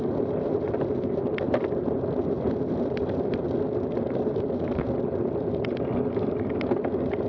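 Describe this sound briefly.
Steady wind buffeting and road rumble picked up by a camera riding on a road bicycle in a group ride.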